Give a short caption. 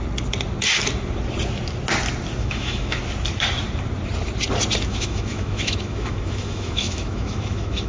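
A few sharp light knocks and clicks over a faint low hum and light rustling.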